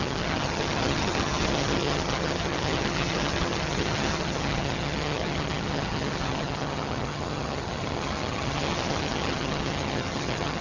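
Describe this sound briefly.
Sea surf breaking on a sandy beach: a steady rushing wash with slow, gentle swells.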